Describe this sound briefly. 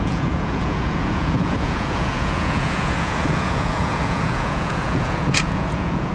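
Steady rumble of road traffic mixed with wind on the microphone.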